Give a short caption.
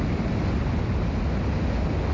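Cessna 172's piston engine and propeller droning steadily in flight, mixed with wind rushing past a wing-mounted camera.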